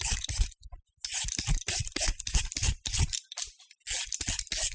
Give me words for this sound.
Sound effects > Objects / House appliances
carrot-peeling-slow-medium-fast
Carrot being peeled at three different speeds - slow, medium and fast. Recorded with Zoom H6 and SGH-6 Shotgun mic capsule.
carrot, kitchen, peeling, peeler